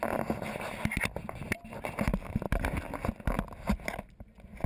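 Choppy lake water slapping and splashing against the hull of a personal watercraft, with irregular knocks and crackles.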